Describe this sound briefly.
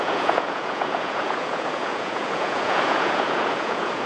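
Wind rushing over the microphone of a camera riding on a Multiplex EasyStar RC model plane in flight.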